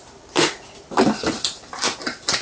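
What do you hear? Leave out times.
Trading cards being handled on a playmat.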